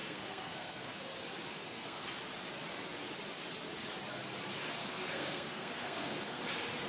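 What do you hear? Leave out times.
Steady machine noise with a high hiss from a large horizontal stator coil winding machine running on a factory floor, with no distinct rhythm and a couple of mild swells in level.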